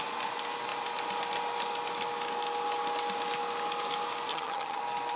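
Hornby Class 92 model electric locomotive running under DCC sound: the decoder's electric traction whine plays through its speaker as a steady set of tones, with light scattered clicking of the wheels on the model track.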